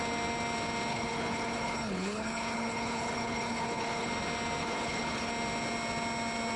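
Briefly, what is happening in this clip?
RC model plane's motor and propeller whining steadily, heard from on board with wind rushing past.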